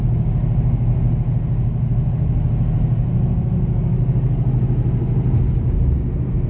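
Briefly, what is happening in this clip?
Semi-truck diesel engine running steadily under load on a mountain climb, heard from inside the cab as a low, even drone.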